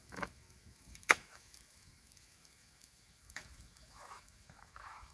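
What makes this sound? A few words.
knife chopping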